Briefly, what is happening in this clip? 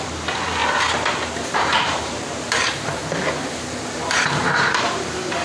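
Long metal stirring paddle scraping and clanking against the sides and bottom of a large aluminium cooking pot as a big batch of diced potatoes and radish pods is stirred, over a steady low hum.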